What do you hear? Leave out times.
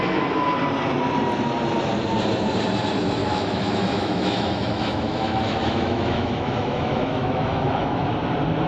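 Boeing 777-200 airliner's twin turbofan engines at takeoff thrust as it climbs out over the listener.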